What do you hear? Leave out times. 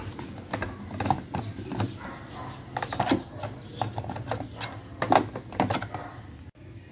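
Irregular plastic and metal clicks and knocks as a DeWalt DW5200 chainsaw's yellow plastic clutch cover is handled and pressed onto the bar.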